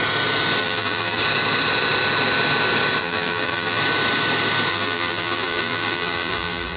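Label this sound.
tool post grinder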